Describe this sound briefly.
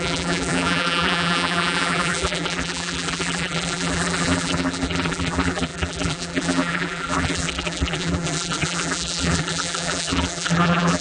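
Freefall wind noise rushing steadily over a helmet camera's microphone.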